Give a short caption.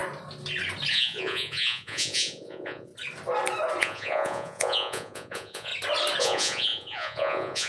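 Parakeets chirping and squawking: many short, quick calls, some sliding in pitch, almost without pause.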